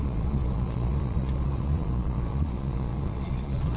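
Steady road and engine noise heard from inside the cabin of a moving car, a low, even rumble.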